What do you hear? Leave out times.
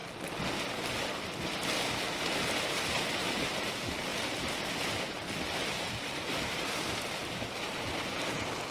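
Heavy wind-driven rain pelting a vehicle's windshield and body, heard from inside the car.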